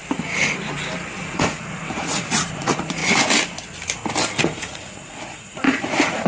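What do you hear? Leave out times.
Cardboard shipping box being cut and pried open along its packing tape.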